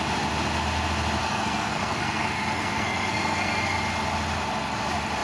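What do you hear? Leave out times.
Heavy diesel engine of a 1962 Magirus-Deutz hose-laying fire truck running steadily at low speed as the truck creeps forward.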